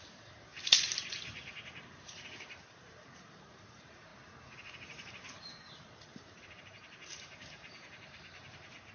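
Meadow insects trilling in four short, rapidly pulsed bursts, with a sharp click about half a second in just before the first and loudest burst.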